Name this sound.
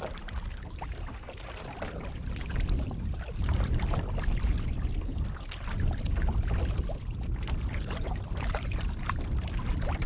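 canoe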